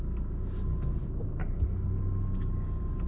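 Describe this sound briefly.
A car driving, heard from inside the cabin: a steady low engine and road rumble with scattered light ticks and rattles.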